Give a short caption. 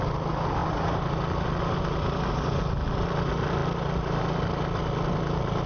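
A small motorcycle's engine running steadily at cruising speed, with road and wind noise.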